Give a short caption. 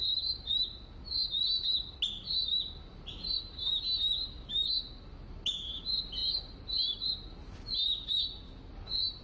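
Northern cardinal nestlings' begging calls at the nest.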